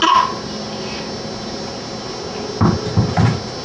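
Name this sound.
baby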